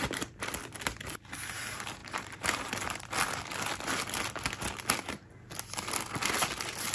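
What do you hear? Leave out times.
Plastic poly mailer bag crinkling and tearing as it is handled and cut open with scissors: a dense, continuous crackle of small rustles.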